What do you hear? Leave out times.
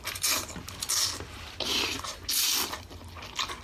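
Two people slurping and chewing spicy instant noodles.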